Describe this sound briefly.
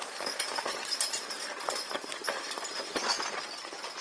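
Team of Percheron draft horses pulling a steel Oliver 23A sulky plow through garden soil: hooves clopping with a constant clatter of clicks and knocks from the plow and harness. It grows slowly fainter as the team moves away.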